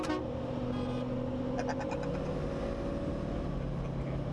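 Steady highway road noise and engine drone inside the cab of a 2012 LML Duramax diesel pickup cruising at speed.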